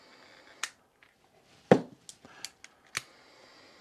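Sharp clicks and knocks of tools and a torch being handled on a workbench: about half a dozen in all, the loudest a knock about two seconds in, over a faint steady hiss.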